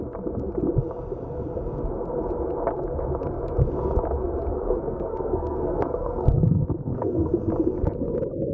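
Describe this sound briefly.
Underwater scuba breathing heard through the camera housing.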